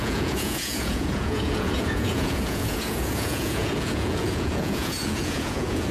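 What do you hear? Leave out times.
Boxcars and refrigerator cars of a freight train rolling past close by: a loud, steady rumble of steel wheels on rail, with irregular rattles and clanks from the cars.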